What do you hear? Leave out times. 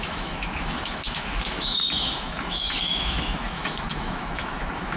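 Backyard poultry at close range: short high chirps and calls from the birds.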